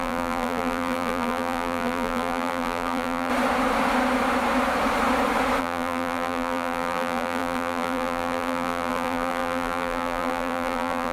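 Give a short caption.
Running noise heard inside a Kyoto Municipal Subway Tozai Line 50 series car as it takes a curve, with steady tones over the rumble of the wheels on the rails: the wheel flanges rubbing the rail on the curve.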